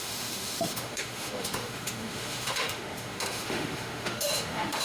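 Metal tongs clicking and clanking against a steel griddle drum while a large scallion flatbread is pressed and then gripped and lifted out. The clicks are irregular and come more often toward the end, over a low hiss of frying.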